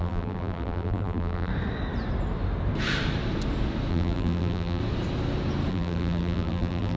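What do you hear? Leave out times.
City street traffic: a steady rumble of passing vehicles.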